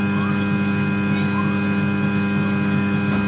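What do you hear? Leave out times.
Hot air rework station running with a steady hum in several tones while it heats the phone's logic board to desolder the damaged SIM connector.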